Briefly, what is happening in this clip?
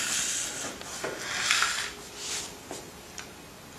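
Hands working on a jewelry laser welding machine and its fittings: irregular clicks, knocks and rubbing of plastic and metal parts.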